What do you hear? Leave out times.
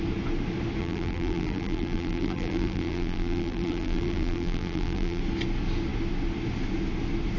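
Cabin noise inside a Boeing airliner while it taxis: the jet engines and cabin air run steadily, with one constant humming tone through the noise and a few faint clicks now and then.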